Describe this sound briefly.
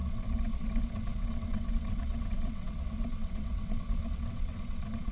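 Robin DR400's piston engine and propeller running at low power during the landing roll, heard inside the cockpit.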